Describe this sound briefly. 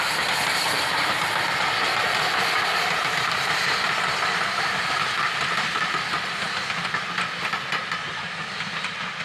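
Loud, steady hiss of steam beside a passing train.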